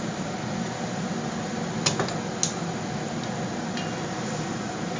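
Kitchenware clatter at a stovetop pot: two sharp knocks about two seconds in, half a second apart, over a steady background hum.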